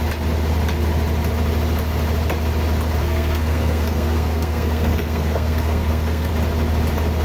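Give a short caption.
Large band sawmill's drive running steadily, a constant low drone with no cutting load on the blade.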